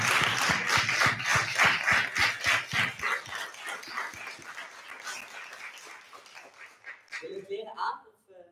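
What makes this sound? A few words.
applause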